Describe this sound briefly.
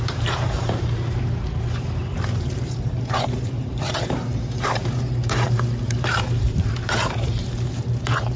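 A spoon stirring and scraping through a pot of ground wild-pork burrito filling as shredded cheese is mixed in: irregular scrapes and clicks over a steady low hum.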